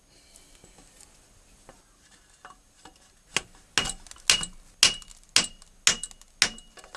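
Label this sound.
hammering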